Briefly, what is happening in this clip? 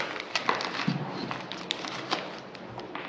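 Close handling of small packaging: a cardboard jewellery box opened and set down with light taps and a few thuds, and a clear zip-lock plastic bag crinkling as a bracelet is taken out of it.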